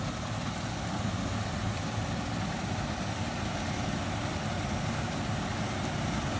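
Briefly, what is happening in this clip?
Combine harvester running while it cuts rice.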